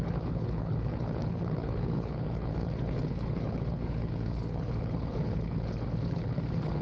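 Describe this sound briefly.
Helicopter turbine engines and rotor running steadily close by, a loud unbroken aircraft drone with a strong low hum and rushing wind.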